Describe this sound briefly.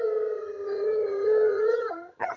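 Alaskan malamute howling.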